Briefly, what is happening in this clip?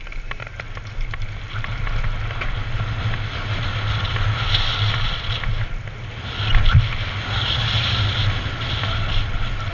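Trek Fuel EX 8 full-suspension mountain bike running fast down a dirt forest trail: steady tyre and trail noise with knocks and rattles from the bike over bumps.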